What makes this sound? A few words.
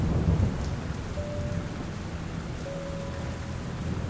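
thunderstorm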